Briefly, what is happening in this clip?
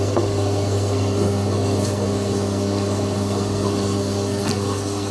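Aquarium sump plumbing running: a steady electric pump hum under water bubbling and trickling. Four sharp clicks break through.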